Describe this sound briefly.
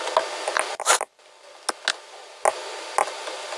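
Computer mouse button clicks at an irregular pace.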